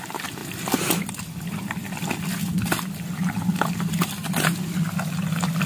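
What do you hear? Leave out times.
Hands digging and scooping through thick wet mud, with irregular squelches and small slaps, over a steady low hum.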